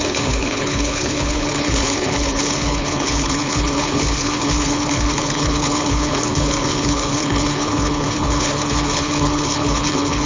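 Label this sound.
welding arc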